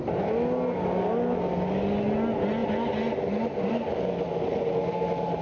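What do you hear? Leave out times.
Snowmobile engines running on the ice, their pitch rising and falling as they rev.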